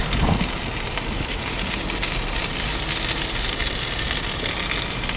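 Steady crackling sizzle of a thick New York strip steak searing in a Lodge cast iron pan inside a gas-fired Ooni Koda 16 pizza oven.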